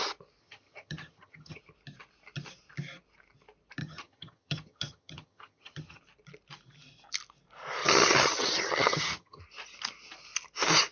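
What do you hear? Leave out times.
Close-miked eating sounds: wet chewing of beef bulgogi with many small clicks, broken by a few louder bursts.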